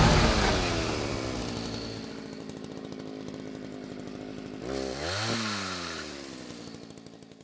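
Chainsaw engine revving and winding down. It revs up and down once more a little under five seconds in, then fades out.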